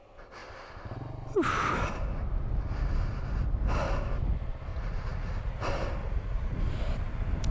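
Motorcycle being ridden over gravel, its engine mixed with heavy wind buffeting on the microphone. The rough noise starts with a brief falling tone about one and a half seconds in and surges a few times.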